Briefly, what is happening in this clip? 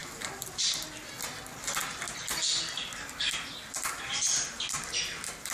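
White squirrel gnawing and crunching on a piece of hard food.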